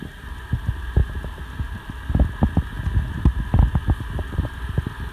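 Eufy RoboVac 30C robot vacuum running as it drives across a wooden floor: a steady motor hum under irregular low thumps and knocks, the loudest about three and a half seconds in.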